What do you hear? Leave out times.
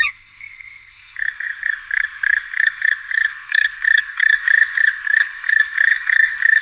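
Male black woodpecker calling, with no speech.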